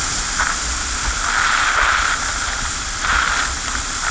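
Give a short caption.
Steady hissing rush of wind on the microphone of a skater-worn action camera at racing speed, mixed with the rolling of inline skate wheels on damp asphalt.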